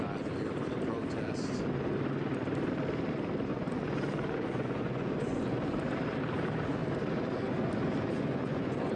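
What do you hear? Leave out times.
Helicopter flying overhead.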